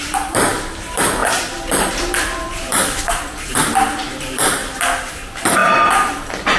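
Table tennis ball clicking off rubber-faced paddles and bouncing on the table in a rally, sharp short pocks about two a second.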